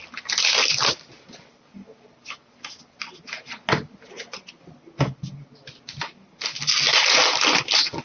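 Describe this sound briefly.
Hockey card pack wrappers being torn open and crinkled, in two bursts.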